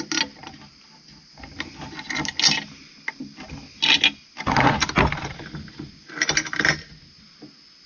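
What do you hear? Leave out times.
Wilton vise being reassembled by hand: irregular metal clinks, rattles and knocks as its parts are handled and fitted together, with a few louder clanks.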